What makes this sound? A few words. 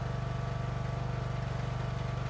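lawn tractor engine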